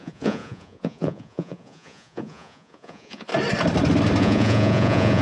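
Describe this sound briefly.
A few light clicks and knocks.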